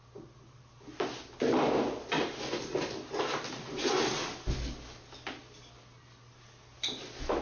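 Hands rummaging among recessed-light parts, a cardboard box and their packaging: irregular rustling and knocking, loudest about one and a half seconds in, with a low thump near the middle and more rustling at the end.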